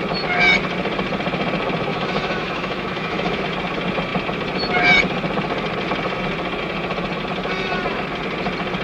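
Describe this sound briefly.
Mechanical Santa Claus window-display figure running with a steady hum.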